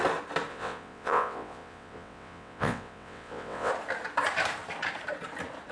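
Scissors slitting the packing tape on a cardboard shipping box, with scraping and rustling of the cardboard and two sharp knocks as the box is handled; near the end the box flaps are pulled open.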